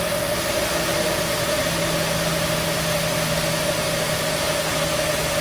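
TIG welding arc on thin stainless steel at about 45 amps: a steady hiss with a constant hum underneath.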